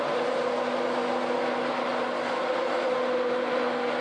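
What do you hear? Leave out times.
Class 91 electric locomotive pulling slowly away, giving off a loud, steady whine of several held tones over a broad rumble.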